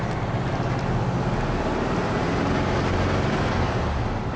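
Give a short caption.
The air-cooled flat-four of a 1967 Volkswagen 21-window bus running on the move, heard from inside the cabin together with road noise.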